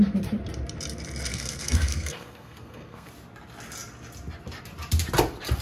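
Six-month-old Shiba Inu puppy whining eagerly at feeding time, with two short yelps near the end and low thumps as it jumps up.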